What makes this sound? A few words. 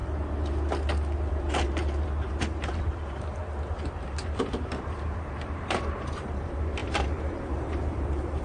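plastic cover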